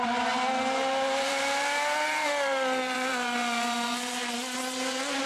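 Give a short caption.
Race car engine running hard at high revs, its pitch held fairly steady with small rises and falls, with tyre squeal.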